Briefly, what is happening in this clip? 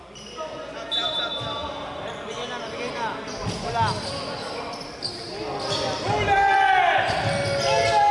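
Basketball bouncing on an indoor hardwood court during play, with short squeaks and voices calling on court.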